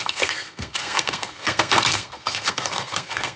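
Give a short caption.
Plastic packaging crinkling with a rapid, irregular run of small clicks as little packets of diamond-painting accessories are handled and tucked back into a plastic bag.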